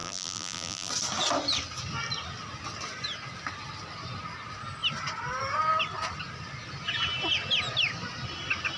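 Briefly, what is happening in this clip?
A flock of native chickens in a pen.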